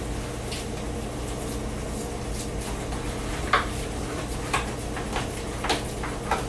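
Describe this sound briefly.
Hands pressing and shaping raw ground-meat meatloaf mixture in a disposable aluminium foil pan: faint handling sounds with occasional short, sharp clicks from the foil pan, over a steady low hum.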